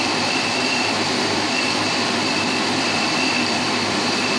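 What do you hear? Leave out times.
Electric countertop blender running steadily, puréeing a liquid seafood dipping sauce of garlic, fresh chillies, lime juice and stock, with a faint high whine over the motor noise.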